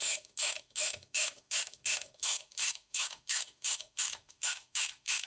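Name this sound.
ratchet screwdriver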